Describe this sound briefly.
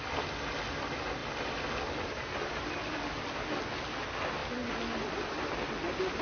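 Pond fountain jets spraying water into the air and splashing back onto the pond surface, a steady rush of falling water.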